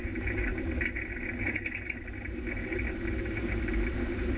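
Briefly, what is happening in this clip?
Onboard sound of a rally vehicle's engine running steadily under way, with a constant low rumble from the tyres on the gravel track.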